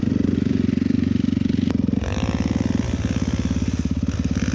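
Dirt bike engine running with a fast, even exhaust pulse; about two seconds in, the beat drops to a slower pulse, as when the throttle is eased or the bike shifts.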